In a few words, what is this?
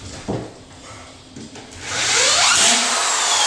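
spiral saw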